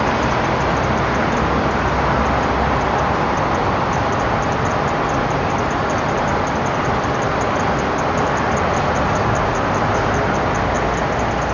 Stuart Street Park, Perth, Western Australia - Cicadas and Birds in Small, Urban Park.
Classic beginning of summer sounds for Perth. Not a great recording, needed a 200hz high pass filter because of the traffic and wind noise, but it captures a sense of place and season. I was facing into the small, grassy hedge. Zoom h2n with Zoom windscreen and ATX m40x cans.